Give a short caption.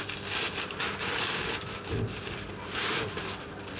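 Plastic parcel packaging crinkling and rustling as it is handled and unwrapped.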